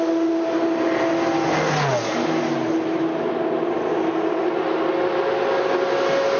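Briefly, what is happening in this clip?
Peugeot 908 prototypes' V12 diesel engines running at racing speed. The engine note drops in pitch several times.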